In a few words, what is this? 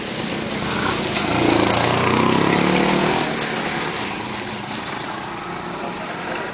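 motorcycle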